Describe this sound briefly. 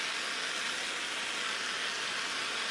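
Pressure washer spraying water onto pavers: a steady, loud hiss of the jet on the stones, its tone shifting slowly as the spray moves.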